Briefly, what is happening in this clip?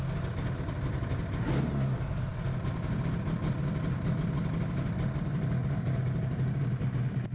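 Yamaha RD 350 two-stroke parallel-twin engine running.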